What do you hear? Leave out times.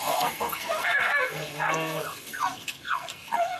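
A litter of puppies whimpering and squealing: many short, high, squeaky cries, several at once and mostly falling in pitch.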